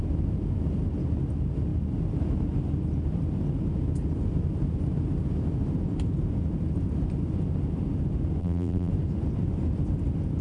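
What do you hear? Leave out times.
Steady low roar of jet engines and rushing air inside the cabin of an Airbus A320-family airliner climbing after takeoff.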